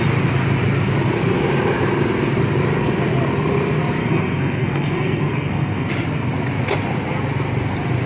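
Steady street traffic rumble, with a short horn toot at the very start and a single sharp click about six and a half seconds in.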